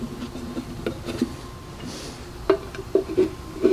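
Light clicks and taps of a screwdriver and screw at the drill press's round cover plate, a few scattered and then several close together in the second half, over a faint steady hum.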